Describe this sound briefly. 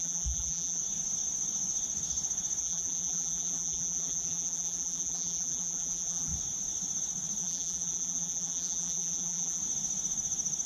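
Steady, high-pitched insect chorus.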